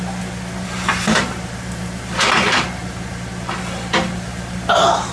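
Oven door and metal oven rack clanking as a ceramic baking dish is pulled out of the oven: a few separate knocks, then a short clatter, then smaller scrapes and bumps.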